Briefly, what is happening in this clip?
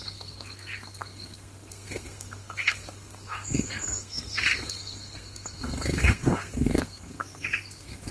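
Grey-headed woodpecker pecking at suet in a wire feeder: faint, irregular soft taps.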